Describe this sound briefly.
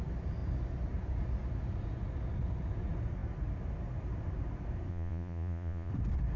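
Steady low road and engine rumble of a car driving, heard inside the cabin.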